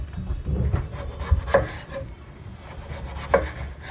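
Chef's knife slicing the rind off a cantaloupe on a wooden cutting board: soft scraping of the blade through the rind, with two light knocks of the knife on the board.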